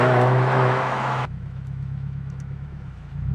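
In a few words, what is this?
car exhaust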